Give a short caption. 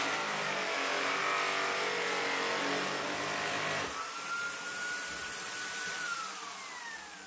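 Electric drill running a homemade sanding drum, its motor whine dipping and recovering in pitch several times.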